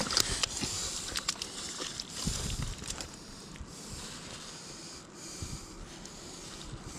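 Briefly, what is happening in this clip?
Steady wash of wind and sea on the rocks, with frequent close clicks, rustles and a few thumps from hands handling fishing tackle.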